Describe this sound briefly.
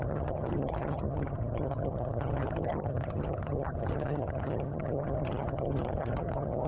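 Steady wind rush over the microphone of a camera on a moving road bike, with rolling road noise and many small crackles throughout.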